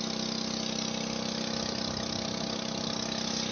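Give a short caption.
Small petrol water-pump engine of an alkon longboat running steadily under way, with the hiss of water along the hull.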